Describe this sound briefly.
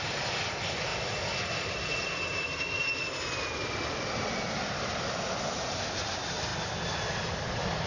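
Boeing 747-400 airliner on landing approach.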